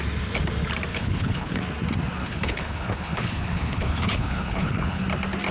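Boat moving along the river: a steady low rumble with wind buffeting the microphone and scattered light knocks and clicks.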